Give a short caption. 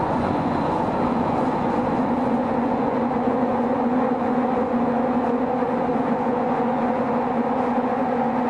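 Kyoto Municipal Subway Tozai Line 50 series train running underground, heard from inside the car.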